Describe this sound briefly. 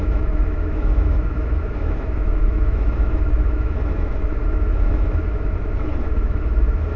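John Deere 9460RT track tractor running, heard inside the cab.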